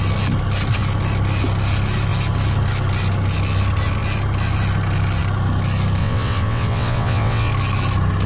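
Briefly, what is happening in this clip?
Boat's outboard motor running steadily at trolling speed, a low even hum.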